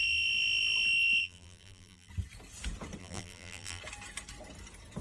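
Two-pole voltage tester beeping with one steady high tone for about a second and a half as its probes sit on the live orange terminal of a wiring centre, showing 240 V on the zone valve's feedback wire to fire the boiler. Then faint clicks and handling noise.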